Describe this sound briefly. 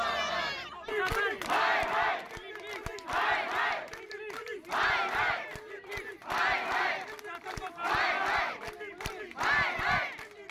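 A protest crowd shouting a slogan in unison.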